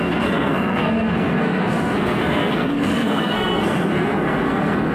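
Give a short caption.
Steady noise of a metro train and its station platform, level throughout, with thin high squeals that come and go.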